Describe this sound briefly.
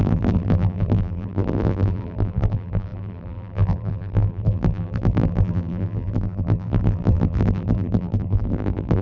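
Aerial firework shells bursting in a rapid, overlapping barrage.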